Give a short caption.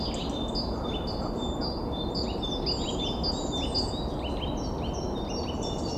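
Many birds chirping and calling at once, short rapid overlapping chirps, over a steady low rushing noise. A few sharp clicks stand out.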